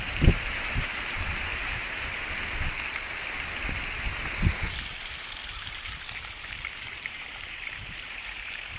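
Strong wind rustling through garden foliage and banana leaves, a steady hiss with a few gusts thumping on the microphone. The hiss turns noticeably softer about halfway through.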